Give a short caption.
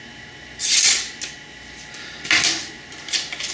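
A knife edge freshly stropped on 16-micron CBN on leather slicing through thin strips of paper as a sharpness test.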